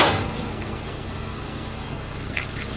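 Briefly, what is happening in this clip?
Small engine driving an old orchard mower used as a hedge trimmer, running steadily alongside the loader's engine.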